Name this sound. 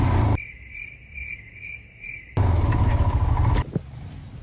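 motorcycle engine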